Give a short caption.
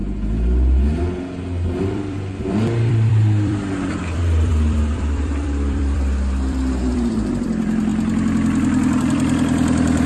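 Opel Vectra B 1.6 Ecotec four-cylinder petrol engine starting up.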